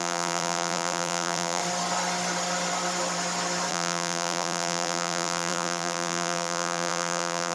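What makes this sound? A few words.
blender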